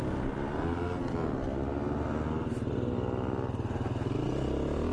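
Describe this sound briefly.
Husqvarna FE 350 single-cylinder four-stroke enduro motorcycle under way, revving up and dropping back several times as it accelerates and shifts gears.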